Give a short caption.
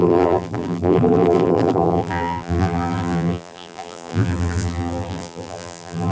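Lions growling while feeding together on a kill.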